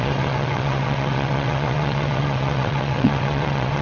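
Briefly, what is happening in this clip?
Fire engine idling: a steady low engine drone.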